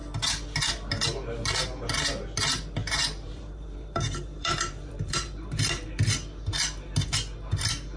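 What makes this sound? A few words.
fork scraping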